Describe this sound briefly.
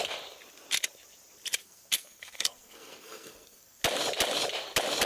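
Handgun shots fired in quick pairs and short strings during an IPSC stage run.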